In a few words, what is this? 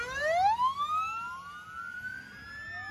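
siren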